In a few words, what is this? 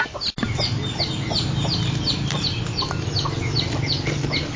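cleaver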